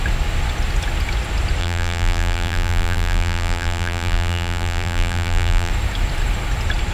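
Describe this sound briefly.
Shallow stream running over rocks: a steady babble of flowing water, dotted with many small plinks and bubbles.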